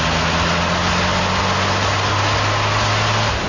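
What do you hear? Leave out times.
Onboard sound of a racing vehicle at speed: a steady engine drone under loud wind and road rush.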